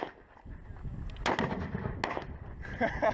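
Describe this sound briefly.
Gunshots at an outdoor range: about six sharp reports at irregular intervals.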